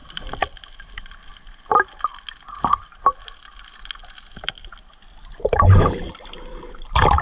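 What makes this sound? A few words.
water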